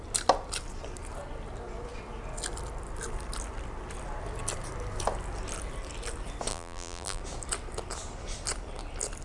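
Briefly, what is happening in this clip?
Close-up eating sounds: a person chewing and smacking mouthfuls of rice and curry, with scattered sharp mouth clicks and a few louder bites.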